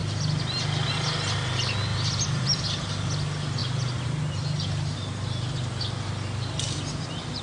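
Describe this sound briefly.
Birds chirping and calling on and off over a steady low rumble.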